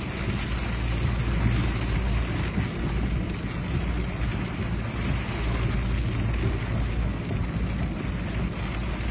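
Heavy rain and floodwater rushing down a road: a steady, dense noise with a strong low rumble.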